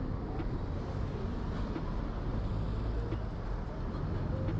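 Steady road traffic noise of a busy city street.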